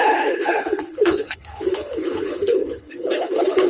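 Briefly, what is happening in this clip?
A flock of domestic pigeons cooing continuously, many low coos overlapping, with scattered short clicks.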